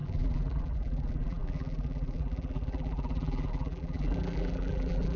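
Dual-sport motorcycle engine running at low speed, heard close up from the bike with wind rumble. About four seconds in, its note settles into a steadier tone.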